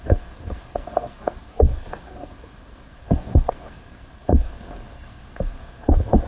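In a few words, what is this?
underwater knocks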